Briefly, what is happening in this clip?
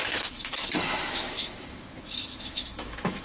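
Small plastic parts and packaging handled on a desk.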